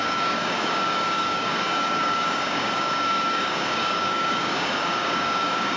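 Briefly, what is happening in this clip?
Steady loud roar of boiler-house machinery running, with a constant high whine over it.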